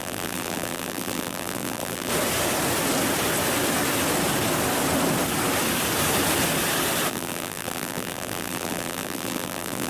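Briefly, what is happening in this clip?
Heavy rain falling steadily.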